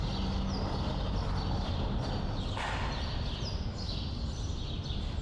Liegnitzer Str., Kreuzberg, Berlin - backyard ambience
sunday early evening ambience in a backyard, Berlin, Liegnitzer Str.
(tech: Sony PCM D50)